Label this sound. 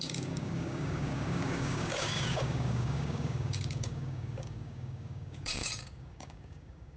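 metal tools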